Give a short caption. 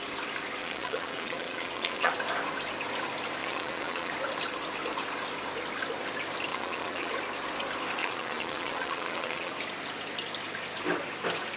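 Aquarium water trickling and splashing from tank filters, over a steady hum of running pumps, with a few light knocks.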